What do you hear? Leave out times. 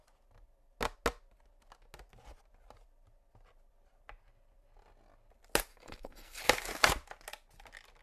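Hands tearing the cardboard backing off a clear plastic blister pack: crackling tears and crinkling plastic in two long bursts.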